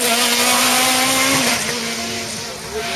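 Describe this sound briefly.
Race car engine at full throttle, revving up steeply through the gears under hard acceleration.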